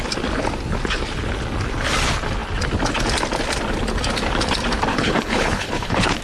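Mountain bike rolling fast down a rocky trail: wind buffeting the microphone, with frequent knocks and rattles from the bike and its tyres over stones, a louder knock near the end.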